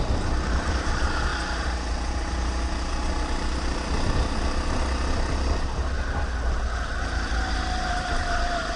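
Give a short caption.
Go-kart engine running at racing speed, heard onboard, its pitch dipping and rising again as the kart slows for corners and accelerates out, over a heavy low rumble.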